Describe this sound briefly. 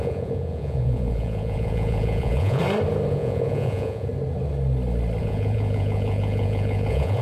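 2005 Chevrolet Corvette's LS2 V8 through aftermarket clone Super 10 chambered mufflers, idling and blipped repeatedly.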